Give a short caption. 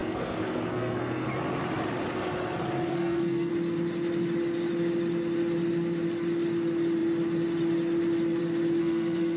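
Engine of heavy farm machinery running steadily, with a strong steady whine over its hum.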